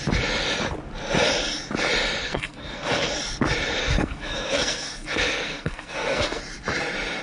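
A hiker breathing hard, in and out about once a second, with occasional footsteps clicking and scuffing on the rocky trail.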